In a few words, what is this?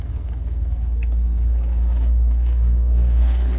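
rumble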